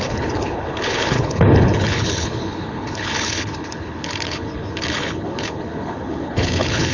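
A distant explosion about one and a half seconds in: one sudden bang that dies away in a rumble, from a shell striking a built-up area under bombardment. A steady hiss runs underneath.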